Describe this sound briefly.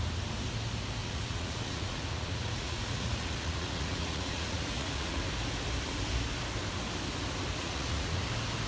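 Steady rushing hiss of rain and flash-flood water running over the road, with tyres going through the standing water, heard from inside a car.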